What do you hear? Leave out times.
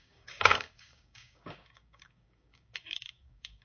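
Sharp metallic clicks and knocks from a hex key and the metal parts of an FX Maverick air rifle being handled while its barrel is taken off.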